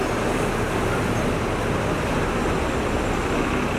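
Steady street traffic noise, with double-decker buses passing.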